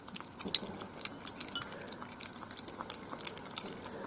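Miniature Schnauzer puppies lapping soft puppy mush from a plate, their lips smacking: many faint, quick, wet clicks.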